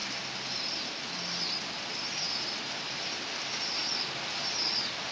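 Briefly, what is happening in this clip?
Steady rain falling, a continuous even hiss, with a bird chirping over and over in quick, high notes.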